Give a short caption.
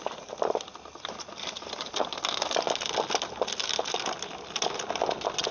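Hard rear wheels of a drift trike rolling and skidding over gritty asphalt: an uneven crackling scrape studded with many small clicks and crunches.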